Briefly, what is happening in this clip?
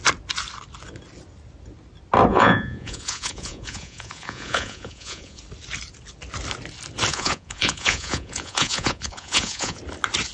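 Hands handling glitter clay pieces and working glossy slime: scattered crackles and tearing, sticky sounds.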